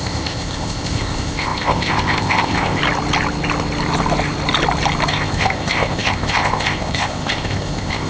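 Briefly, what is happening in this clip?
Small waves lapping and splashing against an aluminium fishing boat's hull over a steady low hum.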